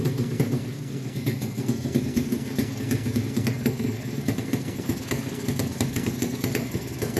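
Motorcycle engine idling steadily, with scattered light ticks over its running.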